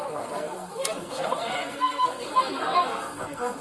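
Several people's voices chattering and calling out at once, overlapping with no pause, with one short sharp knock about a second in.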